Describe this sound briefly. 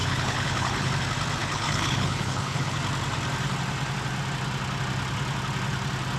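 Heavy farm machine's engine running steadily as it works through brush.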